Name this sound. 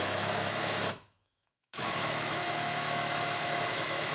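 reciprocating saw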